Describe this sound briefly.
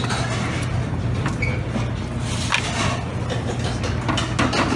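Metal serving tongs clacking against stainless steam-table pans over the steady low hum of a buffet room.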